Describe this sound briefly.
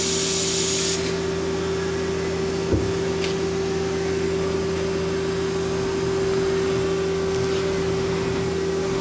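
Mazak Quickturn Nexus 250-II CNC turning center running under power while its axes are jogged: a steady machine hum.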